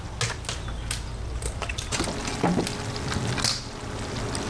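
Live crayfish being handled in an enamel basin: scattered sharp clicks of hard shells against each other and the basin, with two louder knocks about two and a half and three and a half seconds in.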